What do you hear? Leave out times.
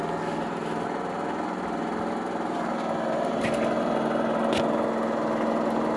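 Bedini-style pulse motor generator running steadily.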